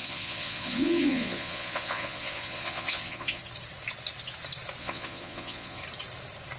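Onion pakoda batter deep-frying in hot oil in a wide aluminium kadai, sizzling steadily with many small crackling pops as handfuls of batter are dropped in.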